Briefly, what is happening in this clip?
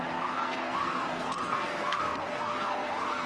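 Police car siren on a fast yelp.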